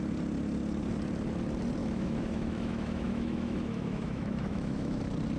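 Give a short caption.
Onboard sound of a cadet go-kart's small single-cylinder engine running at speed under heavy wind rush. Its note holds fairly steady.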